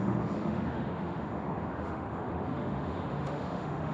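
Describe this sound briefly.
Steady outdoor background rumble, with faint high bird chirps now and then.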